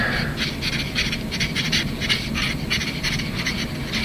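Felt-tip marker writing on paper: a quick, irregular run of short scratchy strokes as letters are drawn.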